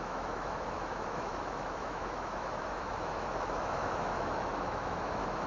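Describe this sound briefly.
Ocean surf washing over and around shoreline rocks, a steady rushing noise with slow swells.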